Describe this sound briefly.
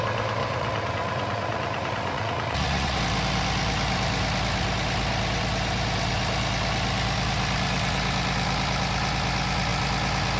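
Scania R 450's 13-litre inline-six diesel idling steadily.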